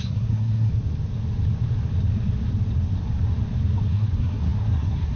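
Steady low rumble of a car driving along a highway, heard from inside the cabin.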